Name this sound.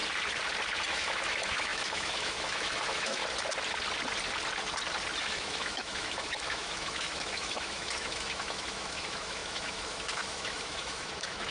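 frying oil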